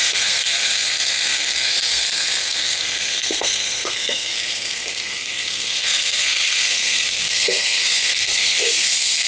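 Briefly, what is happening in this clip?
Boiled, crushed green jolpai (Indian olives) sizzling steadily in hot mustard oil in a wok as they are tipped in and stirred with a wooden spatula, with scattered light taps and scrapes of the spatula on the pan.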